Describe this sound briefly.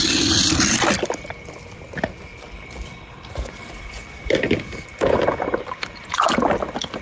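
Water sloshing and splashing in a plastic tub as a hand stirs through it among small plastic toy cars.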